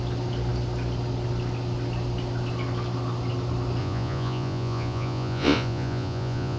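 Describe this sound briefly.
Steady low hum of running aquarium equipment.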